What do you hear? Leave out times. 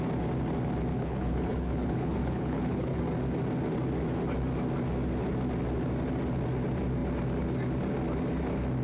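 Cabin noise of a Bombardier Dash 8-Q400 on the ground: its Pratt & Whitney PW150A turboprops and six-blade propellers running in a steady drone with several held hum tones over a low rumble, with tyre and airframe rumble beneath.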